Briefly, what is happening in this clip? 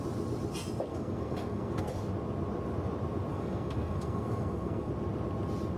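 Meitetsu 6800 series electric train running along the line, heard from on board: a steady rumble of wheels on rail with a constant hum.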